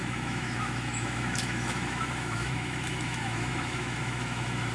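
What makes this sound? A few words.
bulldozer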